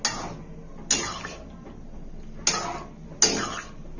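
A metal spoon clinking four times against the sides of a stainless-steel pan while stirring thick sambar, with short ringing tails after each knock.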